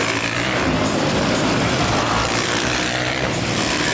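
Supermoto motorcycle engines racing around a track, several bikes at once, their pitch rising and falling as the riders accelerate and back off through the turns.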